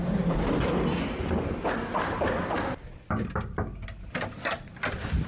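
Knuckles knocking on an interior door: a run of sharp, uneven knocks in the second half, after a stretch of handling and rustling noise.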